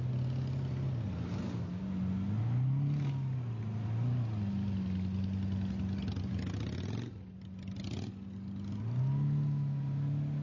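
Lamborghini Aventador's V12 engine running at low speed and revved three times, each rise in pitch held for a second or two before dropping back to a steady low rumble. The sound briefly drops away about seven seconds in.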